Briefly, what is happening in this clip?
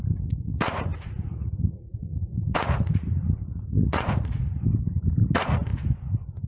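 Smith & Wesson M&P 15-22 semi-automatic .22 LR rifle firing Aguila Super Extra hollow points.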